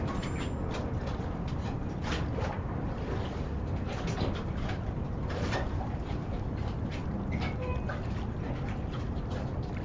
Recorded on the dock on Sainte-Helène island with a Zoom H4n in stereo.